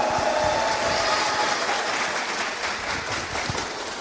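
Crowd applause after a player is announced, fading gradually.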